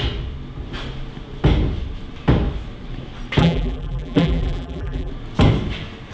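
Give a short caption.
Irregular knocks and clunks, about a dozen in all, as an engine hanging from a shop crane is worked down into the engine bay.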